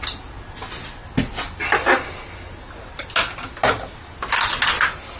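Household kitchen scissors snipping a boiled sausage into pieces, with metal kitchen tongs clicking, as a string of sharp snips and clicks; the loudest cluster comes near the end.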